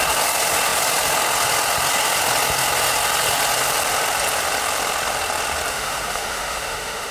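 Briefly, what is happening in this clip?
Chicken and shredded ginger sizzling and bubbling in an electric pan as a silicone spatula stirs them.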